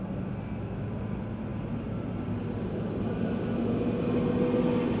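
Diesel freight locomotives running with a steady low drone that grows a little louder in the second half.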